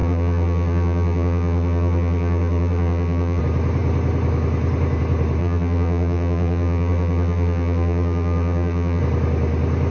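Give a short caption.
2003 Mercury Marauder's 4.6-litre DOHC V8 idling steadily through aftermarket Magnaflow mufflers, heard from behind at the twin exhaust tips.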